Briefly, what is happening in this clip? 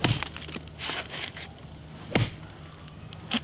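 Machete blade striking and chopping into a bamboo shoot.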